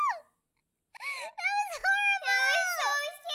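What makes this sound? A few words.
scream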